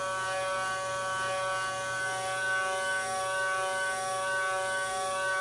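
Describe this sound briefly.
CENTROID A560 5-axis CNC porting machine's spindle driving an end mill through a port of an aluminum cylinder head under flood coolant: a steady high whine of several tones.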